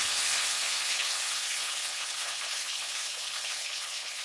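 Chopped bell peppers, tomato and scallion sizzling loudly in hot oil in a frying pan, the sizzle slowly dying down.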